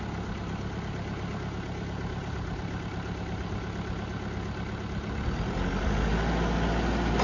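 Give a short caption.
Mahindra 6010 HST tractor's diesel engine running at idle.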